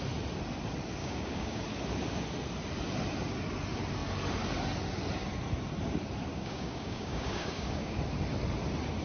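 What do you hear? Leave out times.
Rough sea surf breaking in a steady wash of noise, with strong wind buffeting the microphone.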